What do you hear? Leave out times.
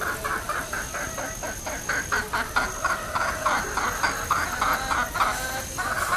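Several hens clucking and calling in runs of quick, repeated notes: the chatter of chickens gathering to be fed in the evening.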